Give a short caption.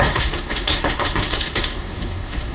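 A brush dabbing epoxy into wet carbon fiber cloth.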